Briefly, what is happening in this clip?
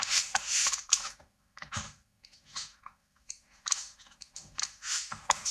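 Baby macaque biting and chewing on a dry yellow leaf.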